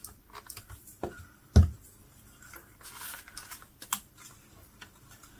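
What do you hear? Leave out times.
Paper and cardstock pieces being handled on a craft table.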